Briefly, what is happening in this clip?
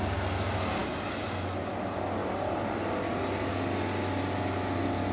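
Plasser & Theurer 09-3X Dynamic Tamping Express track machine working.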